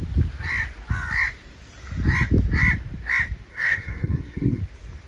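Crows cawing, about six caws: two about half a second in, then a run of four roughly half a second apart in the middle, over an uneven low rumble.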